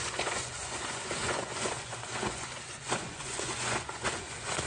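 Thin black plastic bag rustling and crinkling as it is handled and wrapped around a paper-bag parcel, with many small irregular crackles.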